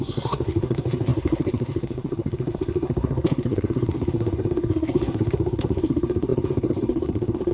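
Small engine of a homemade mini Ford tractor running steadily as it pulls a trolley, with a fast, even putter and a steady hum.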